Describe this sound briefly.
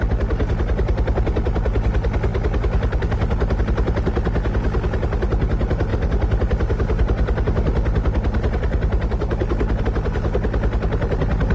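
Steady aircraft rotor noise: a fast, even chopping pulse over a low hum, unchanging throughout.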